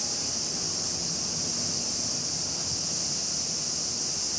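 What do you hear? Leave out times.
Steady, high-pitched insect chorus, a continuous shrill buzz that does not change.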